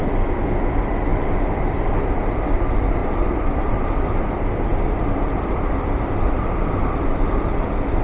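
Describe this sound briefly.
Jubilee line Tube train running through a tunnel, heard from inside the carriage: a steady loud rumble of wheels on rail.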